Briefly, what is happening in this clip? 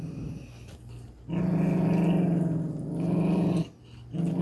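A Maltese dog growling low in three stretches.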